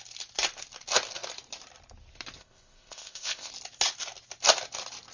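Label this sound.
foil card pack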